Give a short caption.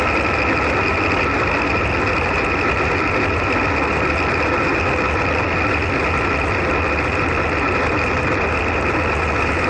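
Steady wind rush buffeting a bike-mounted action camera's microphone, mixed with road-bike tyre noise on asphalt, at racing speed of about 40–55 km/h in a pack. A constant whistling tone runs through the noise.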